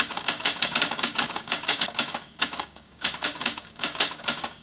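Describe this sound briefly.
Rapid typing clicks.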